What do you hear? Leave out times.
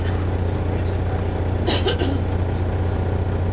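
The Detroit Diesel Series 60 engine of a 2001 MCI D4000 coach running steadily, heard from inside the bus as a constant low drone.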